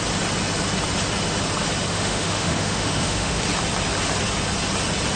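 Steady, even rushing noise with a low rumble underneath.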